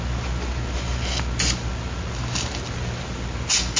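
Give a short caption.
Aerosol spray-paint can hissing in brief light puffs.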